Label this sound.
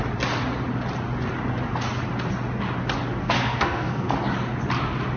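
knocking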